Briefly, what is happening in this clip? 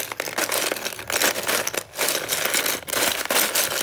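Thin sheets of freezer frost ice being stirred and scraped with a metal utensil in a plastic tub: a dense, crisp crackling and clinking of ice shards, with a few brief breaks.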